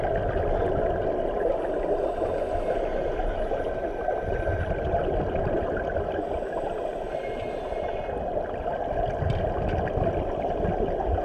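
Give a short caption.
Underwater sound heard through a camera's waterproof housing: a steady, muffled rush of water, with scuba divers' exhaled bubbles gurgling up at times.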